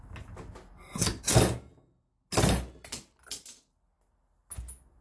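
Corded electric impact wrench hammering in several short bursts on the pinion yoke nut of a GM 8.25 differential, with knocks between the bursts. The nut does not come off: the clamp holding the yoke slips free and has to be tightened for another try.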